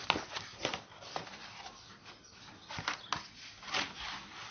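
Cardboard book mailer being handled and opened, with a paperback book sliding out: an irregular string of scrapes, crinkles and taps of cardboard and paper.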